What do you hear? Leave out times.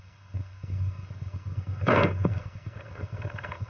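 Shrink-wrapped plastic DVD case being handled and turned over in the hand: crinkling and rubbing of the plastic wrap.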